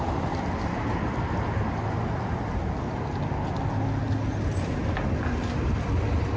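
Steady low rumble of road traffic and vehicle engines, with a deep engine hum that grows a little stronger about three and a half seconds in.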